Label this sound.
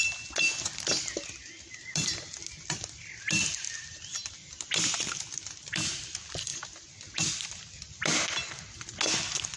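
machete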